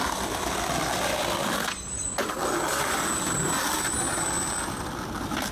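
Skateboard wheels rolling over stone paving slabs, with a sharp clack about two seconds in and a few knocks of the board near the end.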